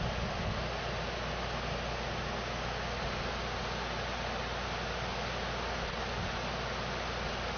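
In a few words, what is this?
hiss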